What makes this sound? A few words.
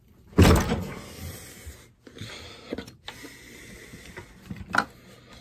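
chainsaw handlebar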